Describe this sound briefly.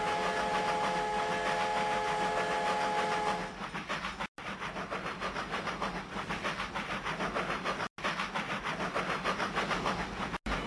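A train.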